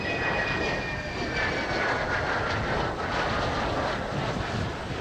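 Mitsubishi F-2 fighter's single F110 turbofan passing low on a low approach with gear down. Its high whine glides down in pitch over the first few seconds as it goes by, over a steady jet rumble.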